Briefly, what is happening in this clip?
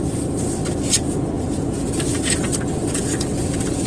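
Steady low rumble inside a car's cabin while it sits idling.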